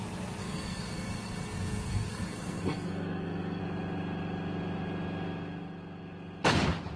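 An M109 self-propelled howitzer's 155 mm gun firing once, about six and a half seconds in: a single sharp, very loud blast that dies away over about a second. Before the shot a steady, many-toned hum holds throughout.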